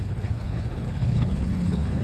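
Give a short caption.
Roadside traffic: a steady rumble of passing engines and tyres, with short vehicle horn toots.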